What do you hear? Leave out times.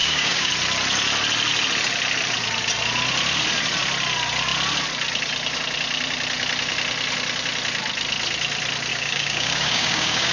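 Kubota B8200 compact tractor's diesel engine running under load as its front loader pushes into a heap of soil, the revs rising and falling a little with the work.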